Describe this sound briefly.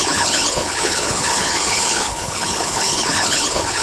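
Electric motor and gear train of a radio-controlled scale rock crawler whining, its pitch wavering with the throttle, as the truck climbs a steep slope of loose dirt and gravel.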